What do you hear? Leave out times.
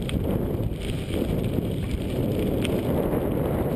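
Mountain bike rolling along a dirt and rock singletrack: a steady rumble of tyres on the trail, with many small rattles and clicks from the bike.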